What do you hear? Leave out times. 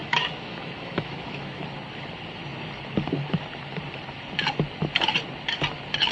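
Rain and floodwater running over a storm-drain grate.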